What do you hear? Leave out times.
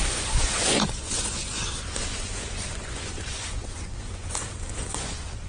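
Rustling and tearing of leafy plants handled by hand while wild garlic flower stalks are picked.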